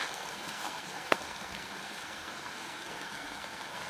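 Shallow creek water running steadily, with small light splashes near the start as a hand releases a brook trout into the water. A single sharp click a little over a second in.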